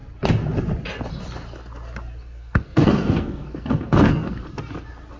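Plastic storage boxes set down with dull thunks into a metal-frame hand cart, with some clatter. Several knocks, the loudest two about two and a half seconds in and about four seconds in.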